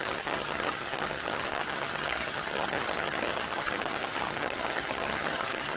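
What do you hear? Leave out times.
Steady rain falling on flooded ground and standing water.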